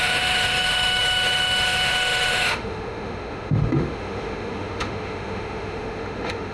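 Milwaukee cordless screwdriver spinning up and running steadily for about three seconds as it backs a chassis screw out of the RC car, then stopping abruptly. A couple of light knocks come about a second later, followed by a few faint clicks.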